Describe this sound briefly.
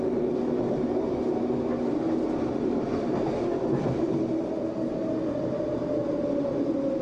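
Expo Line SkyTrain car running, heard from inside the passenger cabin.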